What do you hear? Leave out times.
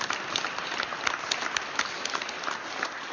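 Congregation applauding.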